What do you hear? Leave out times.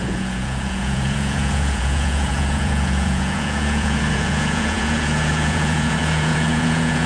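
CrossCountry Class 220 Voyager diesel multiple unit moving away along the platform, its underfloor Cummins diesel engines running with a deep steady drone.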